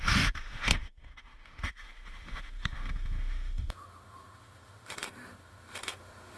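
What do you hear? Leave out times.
Toyota 80 Series LandCruiser engine labouring up a steep, muddy, rutted hill climb, with scattered knocks and clunks as the tyres and underbody meet rock and clay.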